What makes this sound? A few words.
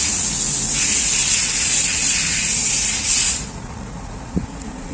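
hiss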